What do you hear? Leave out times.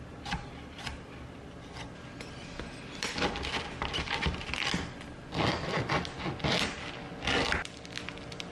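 Chef's knife slicing radishes on an end-grain wooden cutting board.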